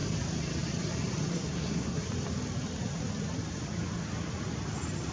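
Steady outdoor background noise: a low, even rumble with a hiss over it and no distinct calls or knocks.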